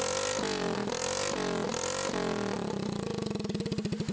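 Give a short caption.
Suzuki Smash's single-cylinder four-stroke engine blipped repeatedly through a bare header pipe with no muffler, its note rising and falling with each rev.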